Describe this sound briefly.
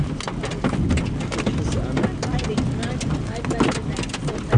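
Golf-ball-sized hail pelting down: a dense, irregular clatter of sharp knocks over a steady rain-like hiss.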